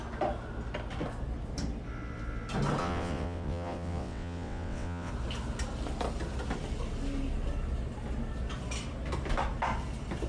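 Ceramic bowls and dishes clinking and knocking against serving trays, with metal tongs clicking, as set meals are plated by hand: scattered light knocks, the sharpest a few clinks near the end.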